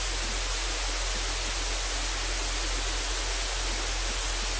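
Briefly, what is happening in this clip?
Loud, steady hiss like static, with a low hum underneath, unchanging throughout.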